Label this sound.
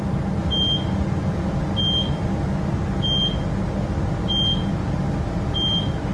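door beeper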